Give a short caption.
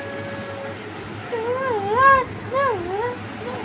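Golden retriever whining.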